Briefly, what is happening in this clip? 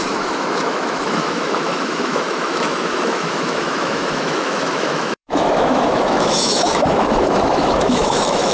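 River water running steadily over a shallow rocky bed.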